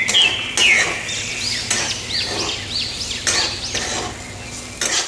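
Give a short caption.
Steel spatula stirring and scraping sliced pointed gourd (parwal) around a kadhai, in repeated bursts of scraping strokes over a light sizzle of frying.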